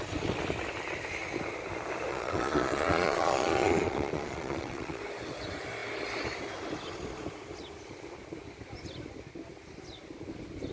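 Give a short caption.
Street traffic: cars passing one after another, each swelling and fading away, with a quieter lull between them and a few abrupt breaks in the sound.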